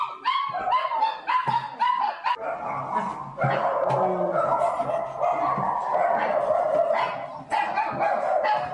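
Kennel dogs barking and yelping. A quick run of short high yelps comes first, then about two and a half seconds in many dogs bark over each other for several seconds, and short yelps return near the end.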